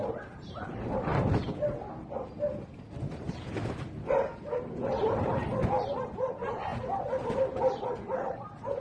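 Dogs barking and yipping, short yaps coming thick and fast from about four seconds in, with a sharp knock about one and a half seconds in.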